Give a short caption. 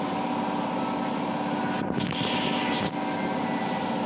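Automatic car wash heard from inside the car: water spray hissing against the windows in swelling passes over a steady machinery hum.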